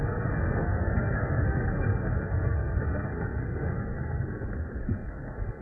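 Small sea waves breaking and washing in over a shore of rounded black stones: a steady, low rush of surf that slowly eases off.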